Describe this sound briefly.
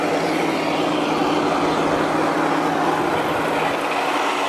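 Radio-controlled model tanks driving over sand and dirt: a steady mechanical whirring and rattling of their drive gearboxes and tracks.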